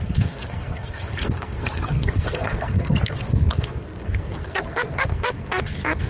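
An inflated puffer fish held in the hand giving a quick run of about seven short, squeaky croaks in under a second and a half, a little after halfway. Low bumps of handling noise come at the start.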